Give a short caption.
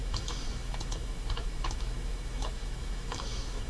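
Irregular clicks of a computer mouse and keyboard during CAD work, a dozen or so spread unevenly.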